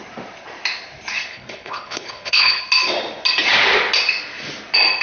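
A metal spoon scrapes and clinks against a ceramic bowl as chopped avocado is scooped out into a stainless steel mixing bowl. The steel bowl rings briefly at each knock, with an irregular run of clinks and a longer scrape about three and a half seconds in.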